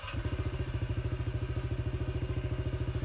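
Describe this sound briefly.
Honda ADV160 scooter's single-cylinder engine running through a Burial Nexus RS NT aftermarket exhaust, a plain, steady fast pulse at idle.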